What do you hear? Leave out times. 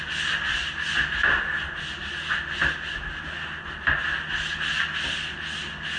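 Long-handled scrub brush scrubbing a shower wall: repeated rubbing strokes with a few sharp knocks of the brush against the wall.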